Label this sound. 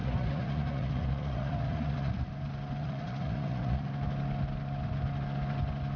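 aircraft engine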